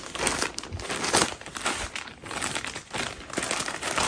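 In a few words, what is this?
plastic bag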